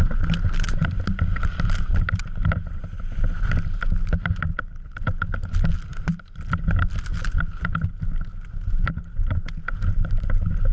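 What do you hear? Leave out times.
Drift trike riding and sliding over snow: a heavy, continuous rumble with wind buffeting, many short knocks and rattles, and a steady high whine throughout.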